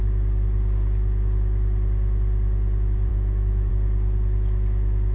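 Steady low hum with a buzz, constant in pitch and level.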